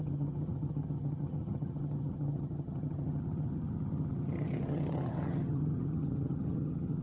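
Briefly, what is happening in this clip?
QJMotor SRV400 V-twin engine running under way.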